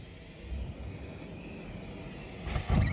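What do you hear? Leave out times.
Gas-station car vacuum running steadily through its corrugated hose, with two louder, rougher rushes of suction as the nozzle works over the boot carpet.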